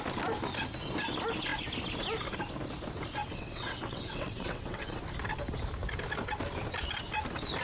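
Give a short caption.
A wooden handcart rattling and knocking as it is pushed over a rough dirt path.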